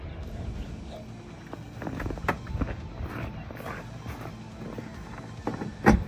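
Footsteps in snow: a series of faint, irregular scuffs and crunches, with a sharper click about two and a half seconds in.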